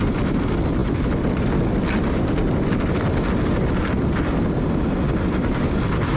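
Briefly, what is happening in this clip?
Wind rushing over the microphone and tyres rolling on dirt singletrack as a mountain bike is ridden fast, a loud steady rush.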